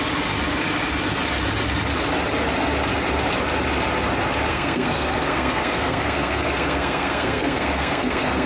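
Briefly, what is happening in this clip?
Chicken pieces sizzling in thick spiced masala in a nonstick pan as they are fried down for chicken kosha, stirred with a wooden spatula. A steady frying hiss runs throughout, broken by scattered knocks and scrapes of the spatula against the pan.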